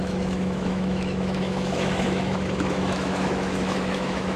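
Wind and sea noise at a rock jetty, with a steady low mechanical hum running under it.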